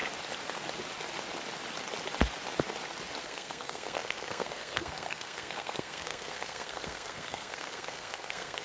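Steady rain falling, a constant hiss with a scattered patter of individual drops. Two louder sharp taps come about two and a half seconds in.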